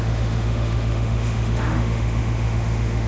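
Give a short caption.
A steady, loud low hum runs unchanged throughout.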